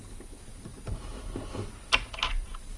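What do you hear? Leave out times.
Lego Technic plastic parts clicking and rattling as they are handled and pressed together, in scattered irregular clicks, with one louder snap late on.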